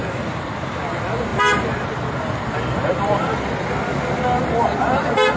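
Two short car-horn toots, one about a second in and another near the end, over the voices of a crowd.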